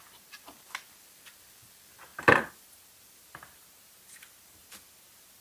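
Handling noises from hand work on a string trimmer's fuel line and plastic fuel tank: scattered light clicks and taps as the new fuel hose is pulled up through the tank. There is one louder bump about two and a half seconds in and a sharp click near the end, as pliers take hold of the hose.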